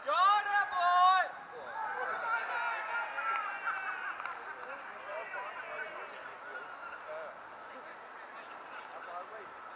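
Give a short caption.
A single sharp crack of the cricket ball.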